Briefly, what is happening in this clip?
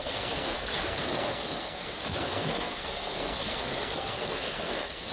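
Small waves from Lake Huron's Saginaw Bay washing onto a sandy beach.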